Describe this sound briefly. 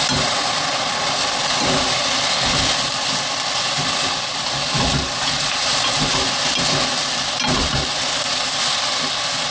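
Crisp fried dried-pepper chips (gochu-bugak) sizzling in soy sauce and corn syrup in a nonstick frying pan as two wooden spatulas toss them: a steady high sizzle with frequent sharp clicks as the spatulas and crisp pieces knock against the pan.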